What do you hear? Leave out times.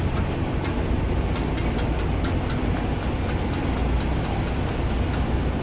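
Steady drone of ship's engine-room machinery, with a strong low hum, dotted with scattered light clicks and knocks.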